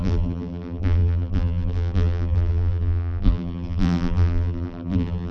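Basketball bouncing on a wooden sports-hall floor as players dribble: short, irregularly spaced thuds over the low hum of a large hall.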